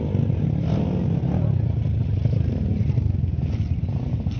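Motocross dirt bike engines running steadily, a dense rough sound with no single clear rev.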